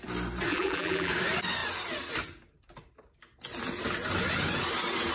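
DeWalt electric drill boring a 19 mm hole into a wooden board, the motor's pitch shifting as the bit cuts. It stops for about a second midway, then runs on.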